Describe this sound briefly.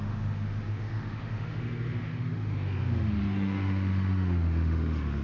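A motor vehicle driving past, its engine note dropping in pitch as it goes by.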